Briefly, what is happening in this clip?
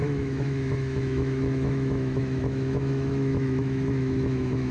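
Snowmobile engine running hard at high revs with a wavering pitch.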